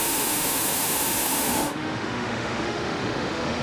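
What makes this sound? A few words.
balloon burner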